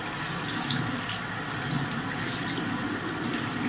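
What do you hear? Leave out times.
Tap water running steadily into a sink basin and down the metal drain, with a few brief louder splashes.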